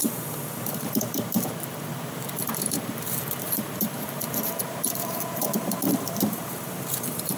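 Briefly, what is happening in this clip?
Steel clutch discs of a Can-Am Smart-Lock front differential's clutch pack clinking against each other and the steel basket as they are fitted back in by hand. The clinks are light and irregular, scattered through the whole stretch.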